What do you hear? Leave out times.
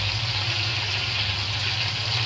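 Battered fish pieces deep-frying in hot oil in a pan: a steady, even sizzle, with a low steady hum underneath.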